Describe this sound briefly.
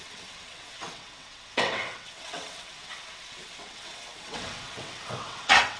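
Seasoned rice frying with a steady sizzle in a steel pan on a gas stove while it is stirred with a wooden spatula.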